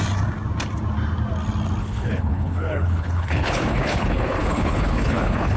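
Outdoor background noise: a steady low rumble with a few faint clicks and some short wavering chirps. About two-thirds of the way through it switches abruptly to a louder, hissier noise.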